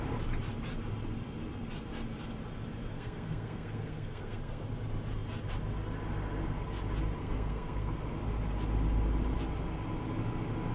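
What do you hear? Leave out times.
Truck engine running steadily as the truck drives over a snow-packed road, heard from its hood, with tyre and road noise underneath.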